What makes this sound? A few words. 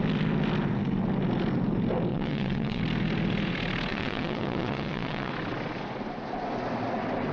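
aircraft engine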